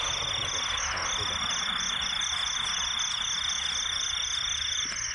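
Night insects calling: a steady high-pitched trill that breaks off briefly twice, over a fast, regular pulsing chirp.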